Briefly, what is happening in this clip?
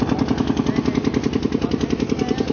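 Boat engine running with a rapid, even thumping.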